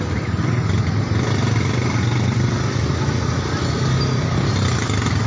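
Roadside traffic noise: a steady low engine drone from motor vehicles on the road, with an even rush of street noise.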